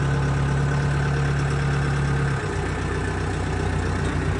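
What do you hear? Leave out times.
Case IH JX55 tractor's four-cylinder diesel engine running steadily at low revs.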